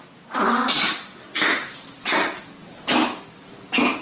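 Small Yorkshire terrier-type dog barking: five high, sharp yaps in a row about three-quarters of a second apart, the first one drawn out.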